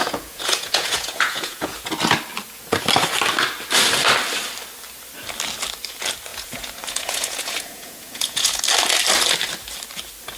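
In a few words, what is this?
card pack wrapper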